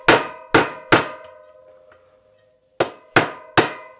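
Hard plastic mallet tapping the axle of a DT Swiss-style rear hub, using the axle as a punch to knock out the non-drive-side cartridge bearing. Two sets of about four sharp taps with a pause of over a second between, each tap leaving a short metallic ring.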